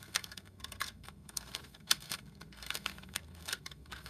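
Plastic Pyramorphix puzzle being turned by hand through a U-perm algorithm: a rapid, irregular run of light clicks and clacks as its layers snap round, one sharper clack about two seconds in.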